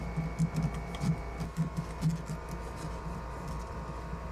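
Steady mechanical hum with a low drone and a few faint steady whining tones, with soft irregular knocks in the first couple of seconds.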